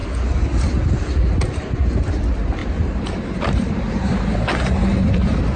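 Town street traffic: a car passing on the road over a steady low rumble, with a few short sharp clicks.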